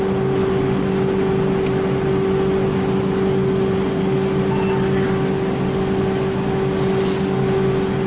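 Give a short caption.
BKN-S82 commercial soft-serve ice cream machine running with a steady, even mechanical hum as it dispenses ice cream continuously; its refrigeration compressors and beater motors are working under load.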